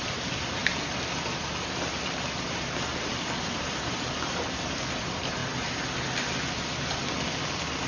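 Meat sizzling as it grills: a steady hiss with scattered small pops and crackles, one sharper pop about half a second in.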